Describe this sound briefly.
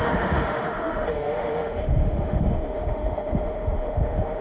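1/10 scale RC crawler (MST CFX chassis with a 27-turn brushed motor) driving over rough ground: motor and drivetrain whine rising and falling with throttle, mixed with tyres and chassis scraping over dirt and rocks.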